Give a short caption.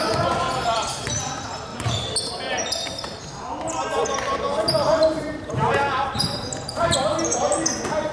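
A basketball being dribbled and bouncing on a hardwood gym floor amid players' calls and shouts, echoing in a large sports hall.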